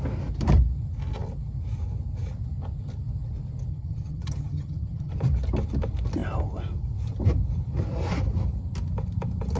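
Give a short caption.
Hands working a PCV hose fitting loose from under a truck's intake: scattered clicks, knocks and rattles of plastic parts and wiring.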